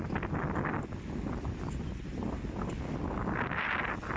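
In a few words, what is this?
subway train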